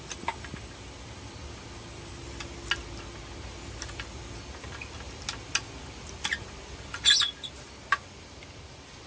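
Irregular sharp clicks and knocks from a homemade steel hand-lever tool cracking and scooping hard pangi (kepayang/keluak) seeds, with a louder cluster of cracks about seven seconds in, over a steady low background rumble.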